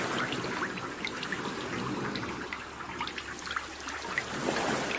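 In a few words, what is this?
water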